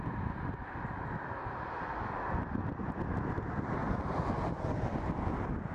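Steady outdoor traffic noise with wind buffeting the microphone in low, gusty rumbles.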